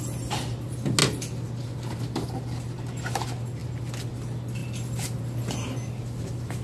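Gloved hands handling small plastic items on a table: scattered light clicks, taps and rustles, with one sharper knock about a second in, over a steady low hum.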